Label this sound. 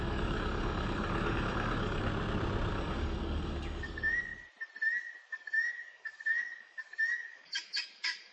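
vehicle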